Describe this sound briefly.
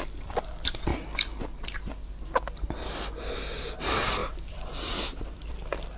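Close-miked chewing of pan-fried dumplings and noodles, full of wet mouth clicks and smacks.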